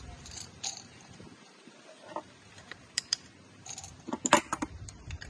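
Small metal clicks and clinks of pneumatic quick-connect fittings being handled and threaded together by hand, with a cluster of sharper clinks about four seconds in.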